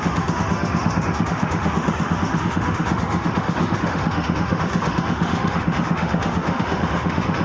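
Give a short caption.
A boat's engine running steadily at cruising speed, with an even, fast chugging pulse throughout.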